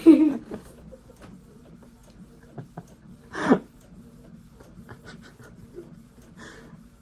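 A young woman crying into her hands, with a loud cry at the start and a falling sob about three and a half seconds in, then quieter sniffling sobs. A faint steady hum runs underneath.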